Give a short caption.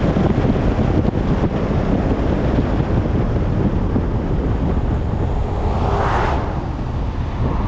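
Steady rushing road and wind noise from a bus driving along, with wind buffeting the microphone.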